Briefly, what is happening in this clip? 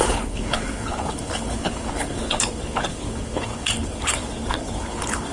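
A person chewing and eating rice and curry by hand, close to the microphone: wet smacking mouth sounds with many short sharp clicks throughout.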